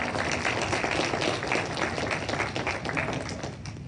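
Audience applauding, fading away shortly before the end.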